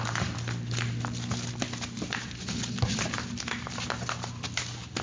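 Pickup basketball on a concrete court: quick, irregular slaps and knocks of players' flip-flops and the ball on the concrete. A steady low hum runs underneath.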